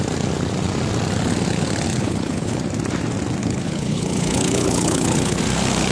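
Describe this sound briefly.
Engines of racing ride-on lawnmowers running hard as the mowers speed round a dirt track.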